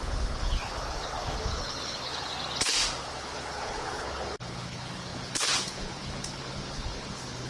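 Two shots from an Umarex NXG multi-pump pneumatic pellet rifle, each a short sharp crack, about three seconds apart, over a steady background hiss.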